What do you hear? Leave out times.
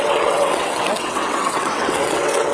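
G-scale model steam locomotive's whistle blowing two long blasts, one short and one long, the grade-crossing signal, each a steady chord of several notes. Under it runs the steady rolling noise of the train on the track.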